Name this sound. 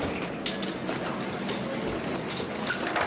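clatter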